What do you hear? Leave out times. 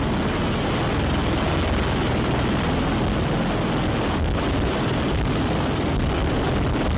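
MV-22B Osprey tiltrotor, its proprotors and turboshaft engines running in a loud, steady din as it hovers down and touches down close by, heard through the open rear ramp of another Osprey.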